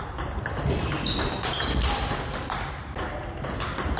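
Table tennis rally: a celluloid-type ball struck back and forth by rubber-faced bats and bouncing on the table, a quick irregular series of sharp clicks.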